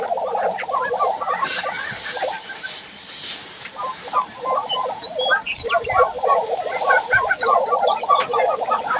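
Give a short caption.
Male lesser prairie-chickens calling as they display on a lek: several birds give rapid clucking, chattering notes in overlapping runs.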